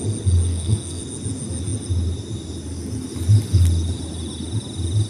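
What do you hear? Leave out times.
Crickets chirping at night.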